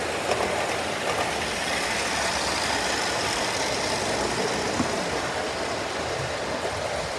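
O gauge model trains running round the track, a steady rolling noise with no distinct knocks or changes.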